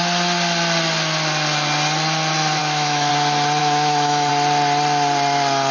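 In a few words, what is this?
chainsaw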